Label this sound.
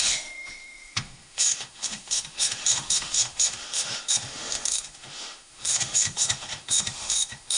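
ratchet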